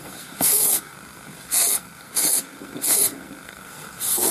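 Aerosol deodorant can sprayed in five short hissing puffs, each a fraction of a second long, spaced roughly half a second to a second apart.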